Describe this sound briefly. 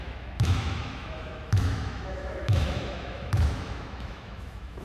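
A basketball being dribbled on a gym's sprung floor.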